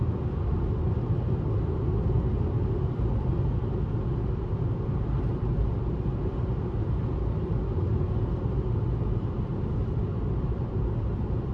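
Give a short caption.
A car driving on the highway: steady low rumble of road and engine noise.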